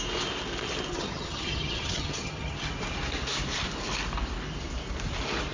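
Cardboard packaging being opened by hand: scattered rustles, scrapes and a few sharp clicks as the flaps are pulled apart and a box is slid out.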